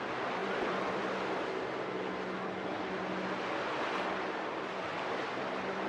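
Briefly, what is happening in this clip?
Jet ski engine running with a steady drone as the craft carves tight turns, over a loud hiss of spray and churning water.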